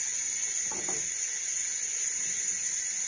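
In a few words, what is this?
tap water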